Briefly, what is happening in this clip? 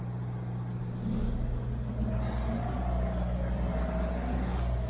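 Road traffic on a city street.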